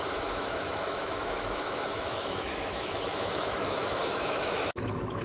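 A steady, even hiss with no clear source. About four and a half seconds in it cuts off suddenly to a quieter passage with faint crackles from tomato stew frying in a pot.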